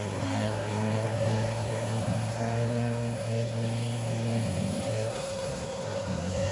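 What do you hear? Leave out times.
Off-road 4x4's engine held at high revs in a steady drone while the vehicle churns bogged in deep clay mud on its winch line, the revs wavering slightly now and then.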